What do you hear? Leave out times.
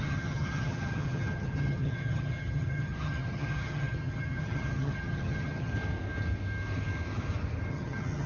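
Double-stack intermodal freight train of loaded well cars rolling past, a steady low rumble of wheels on rail. A steady high-pitched tone sounds over it.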